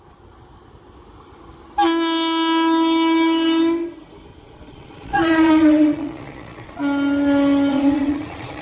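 Electric locomotive air horns sounding four loud blasts over the rumble of an express train running through at speed. The first is long, about one and a half seconds in; the second drops in pitch as the locomotive passes; then come two lower-pitched blasts while the coaches rush by.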